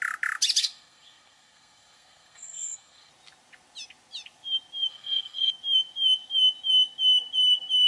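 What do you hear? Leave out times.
Common nightingale singing in separate phrases: a burst of rapid repeated notes.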